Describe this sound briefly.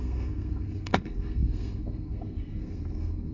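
Water sloshing and lapping at the side of a boat as a fish held in a fish grip is moved in the water to revive it, over a low steady rumble and faint hum.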